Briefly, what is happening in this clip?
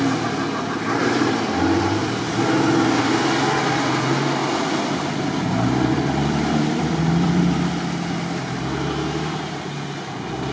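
Nissan Patrol Y61's engine revving up and down in several surges under load as it tries to climb a near-vertical muddy bank out of a swamp.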